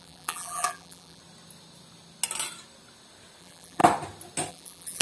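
Steel bowl and spoon clinking and scraping against a nonstick pan while melted ghee is poured in: about four short bursts of metallic clinks and scrapes, a few ringing briefly, with quiet between.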